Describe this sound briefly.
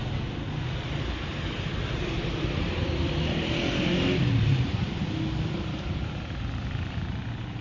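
Street traffic of motorcycles and motorcycle-sidecar tricycles passing, a continuous low engine rumble.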